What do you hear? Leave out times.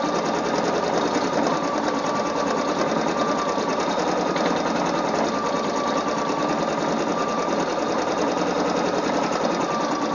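Singer EM9305 embroidery machine stitching out a running-stitch outline design.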